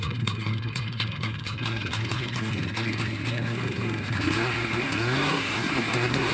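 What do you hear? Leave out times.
1957 Peugeot Movesa 125's single-cylinder engine idling with an even beat.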